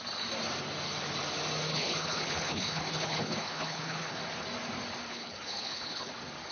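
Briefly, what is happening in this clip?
A heavy vehicle engine running steadily.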